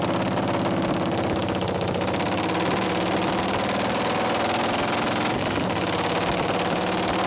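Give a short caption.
Harley-Davidson Shovelhead V-twin engine running hard under way on a ride, its exhaust pulses rapid and steady, with the engine note changing a few times.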